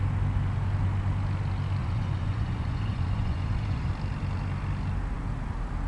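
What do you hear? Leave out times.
A motor engine running steadily with a low hum over outdoor background noise.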